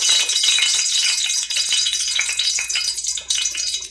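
Hot oil in a cast iron skillet sizzling and crackling where drops of water have been dropped in, thinning out about halfway through: the spitting shows the oil is hot enough to brown flour.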